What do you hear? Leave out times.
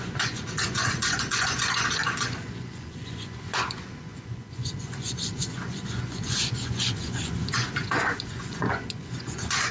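Paper towel rubbing and wiping a tabletop clean in quick, uneven strokes, with a few light knocks.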